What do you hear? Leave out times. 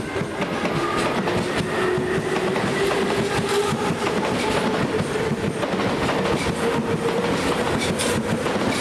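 An electric commuter train running past on the line, its wheels clattering over rail joints.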